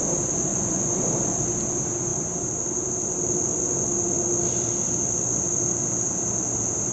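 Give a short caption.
Cicadas buzzing in a loud, steady, high-pitched drone that holds without a break.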